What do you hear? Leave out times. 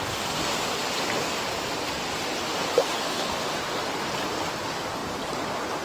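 Steady wash of choppy sea waves breaking at the water's edge, with wind.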